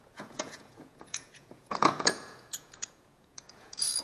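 Steel sockets clinking and rattling against each other as they are picked through in a socket tray, with the loudest clatter about two seconds in. Near the end comes a short ringing metallic clink as a ratchet and socket are handled.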